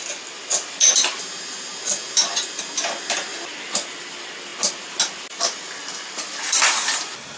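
Scattered light metallic clicks and taps of a sliding bevel and marking knife set against a metal plane side plate clamped in a vise, as angled lines are scribed on it. A brief scraping stroke comes about three-quarters of the way through.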